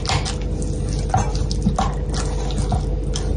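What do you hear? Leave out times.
Rubber spatula mashing and stirring crumbled silken tofu in a stainless steel bowl.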